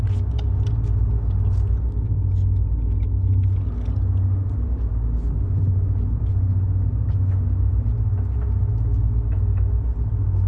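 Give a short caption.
Deep, loud bass rumble pulsing at a regular rate, with a steady hum of higher tones above it: a film soundtrack drone.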